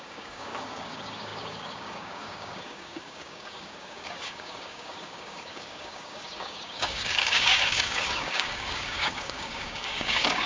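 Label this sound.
wood fire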